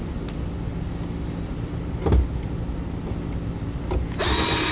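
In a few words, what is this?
electric screwdriver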